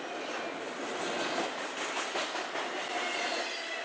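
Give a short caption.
Double-stack container cars of a freight train rolling past close by: a steady rolling rumble with a quick clickety-clack of wheels over the rails and thin, wavering wheel squeals.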